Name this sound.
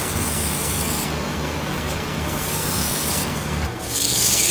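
RC car motor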